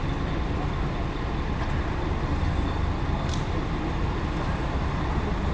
Arnulfspl., Regensburg, Deutschland - Mittagsstimmung am Arnulfsplatz
Stimmen, Strassengeräusche. Aufnahme aus dem Fenster eines Apartments im 4. Stock am Arnulfsplatz.
Regensburg, Germany, 31 May 2019, 16:22